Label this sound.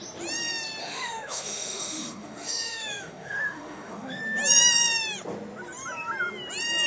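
kitten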